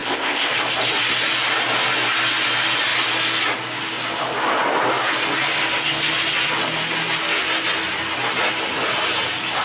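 Steady rushing hiss over a low motor hum, swelling and dipping every few seconds.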